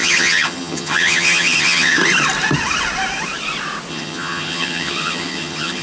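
Spinning reel being cranked as a hooked fish is reeled in, with one sharp knock about two seconds in.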